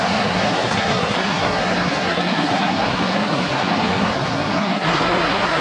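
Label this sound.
ship machinery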